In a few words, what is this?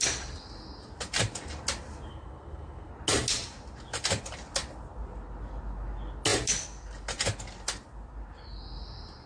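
air rifle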